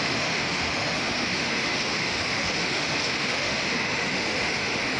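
Whitewater rapids rushing steadily, a constant loud wash of churning river water.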